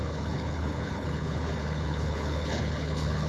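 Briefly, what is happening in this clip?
Combine harvester running steadily as it cuts through a standing crop: a loud, deep, even engine drone.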